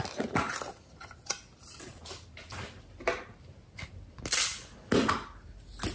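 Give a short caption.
Small plastic containers handled at close range: sharp clicks and snaps of their lids being pulled open and pressed shut, with a few stretches of dry rustling from glitter being shaken out.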